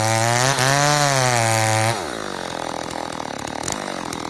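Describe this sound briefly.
Stihl MS 290 two-stroke chainsaw cutting through a fir log.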